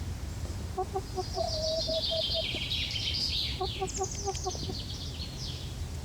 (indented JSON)
{
  "title": "Laren, Nederland - Henhouse",
  "date": "2015-07-18 10:15:00",
  "description": "Chickens making little noises while eating.\nInternal mics of the Zoom H2",
  "latitude": "52.19",
  "longitude": "6.36",
  "altitude": "11",
  "timezone": "Europe/Amsterdam"
}